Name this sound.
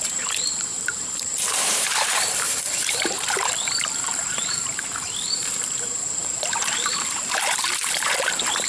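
water splashing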